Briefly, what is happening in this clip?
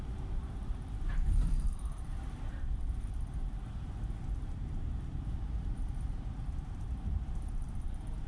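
Volvo single-deck bus heard from inside the saloon while under way: steady engine and road rumble.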